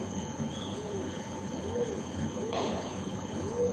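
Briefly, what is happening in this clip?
A steady high-pitched insect trill, typical of crickets, runs throughout.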